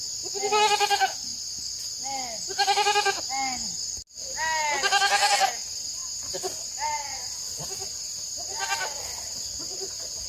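Young goats bleating over and over. Loud, quavering bleats come about a half, two and a half and four and a half seconds in, the third the loudest, with fainter bleats between and after them. A steady high-pitched drone runs underneath.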